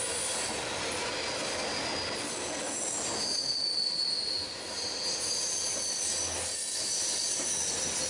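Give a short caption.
CSX freight train of boxcars and tank cars passing at high speed: a steady, loud running noise from the wheels and cars, with high-pitched wheel squeals that come and go and occasional sharp clacks over the rail joints.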